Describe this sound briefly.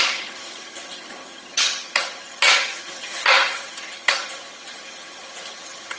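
Wood fire burning in a fireplace, crackling over a faint hiss, with sharp pops and snaps from the burning log.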